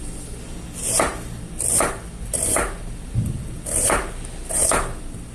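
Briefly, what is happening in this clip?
A knife slicing through an onion and knocking down onto a bamboo cutting board: about ten slow, separate cuts, each a sharp knock.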